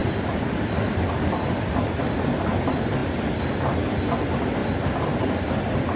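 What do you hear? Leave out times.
Core-filled snack processing line running: conveyor belts and food machinery making a steady, even mechanical noise with no breaks.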